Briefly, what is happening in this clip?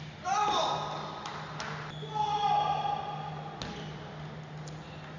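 Table tennis ball clicking off bats and table in quick rallies, ringing in a large hall.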